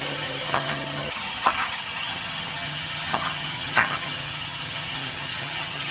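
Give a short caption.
Kitchen knife cutting green tomato on a wooden cutting board: about five separate knocks of the blade on the board, irregularly spaced, over a steady low hum.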